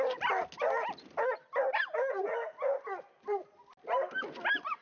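Treeing walker coonhounds barking excitedly in quick succession, about two to three barks a second, with a short break a little before the end.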